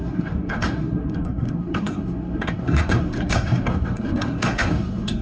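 A series of irregular sharp clicks and light knocks over a steady electrical hum, busiest toward the middle.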